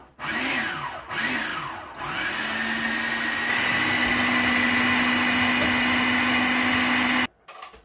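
Electric food processor chopping jalapeño peppers and a lemon toward a puree. It is pulsed in a few short runs, each rising and falling in pitch, then runs steadily for about five seconds and cuts off abruptly near the end.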